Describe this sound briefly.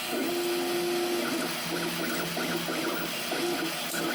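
Filament 3D printer printing, its stepper motors whining in pitched tones that keep changing as the head moves in short strokes.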